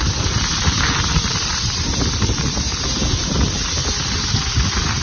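Heavy rain falling: a loud, steady hiss with an uneven low rumble underneath.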